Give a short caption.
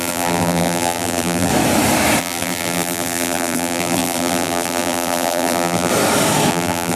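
Steady hum of boat engines, among them the Sea-Doo personal watercraft pumping water up the Jetovator's hose, over the rushing hiss of water spray and wind on the microphone.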